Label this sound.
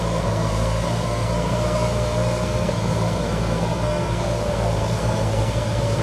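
tractor engine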